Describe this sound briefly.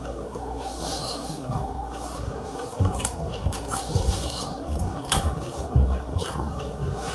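A person chewing a mouthful of sushi: small irregular mouth clicks and soft smacks.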